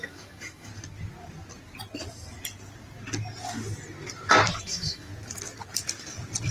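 Scattered small crackles and clicks of plastic snack packets being handled and fried nimco being poured into a hand and chewed, with one louder, sharp noise about four seconds in.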